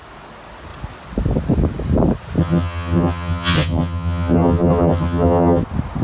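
Gusty wind buffeting the microphone in low rumbling bursts, with a single sharp crack of a shot from a .30-calibre PCP air rifle about two thirds of the way through.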